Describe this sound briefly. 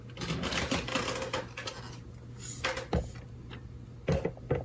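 Handling noises of an M4-style CO2 air rifle being readied: irregular rustling and clatter.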